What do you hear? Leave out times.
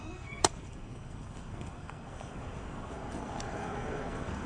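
A car passing on a road.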